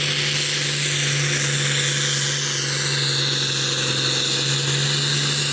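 Red International Harvester tractor's turbocharged diesel at full throttle, pulling the weight-transfer sled: a steady, loud engine note with a high whistle above it, cutting back right at the end.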